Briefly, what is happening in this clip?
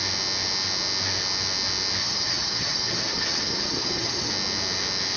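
Electric nail drill running steadily with a high whine as its cone-shaped bit works along the side of the nail and the cuticle.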